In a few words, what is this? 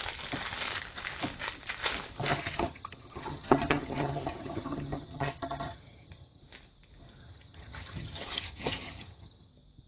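plastic wrapper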